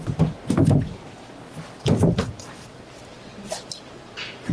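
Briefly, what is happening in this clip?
Dull thumps and knocks as a small whole shark is handled on a plastic cutting board, with the knife knocking against the board and fish.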